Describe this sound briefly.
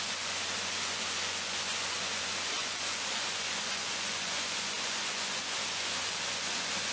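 Waterfall cascading down rock into a pool.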